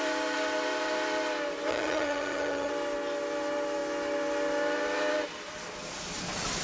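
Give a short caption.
Steam locomotive's chime whistle blowing several long blasts.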